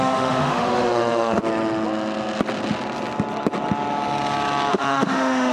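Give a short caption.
Propeller engines of radio-controlled scale WWII warbird models flying past overhead, more than one at a time, their pitch rising and falling as they pass. Sharp bangs of pyrotechnic charges go off at intervals throughout.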